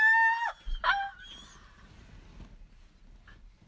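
A woman's high-pitched squeal of laughter: one long held note of about a second, then a short second squeak, followed by only faint background noise.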